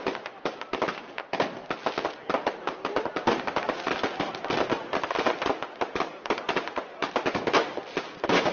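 Fireworks display: a dense, continuous crackle of many small bangs and pops, several a second and too many to count, from aerial shells and crackling stars.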